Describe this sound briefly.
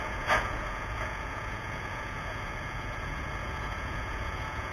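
Fire truck's engine running steadily with a deep rumble.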